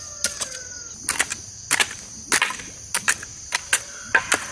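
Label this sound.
knocking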